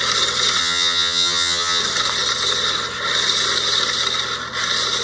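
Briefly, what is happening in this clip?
The spinning centre of a plastic toy wrestling-ring playset turning with a diecast monster truck on it: a continuous mechanical rubbing and rattling.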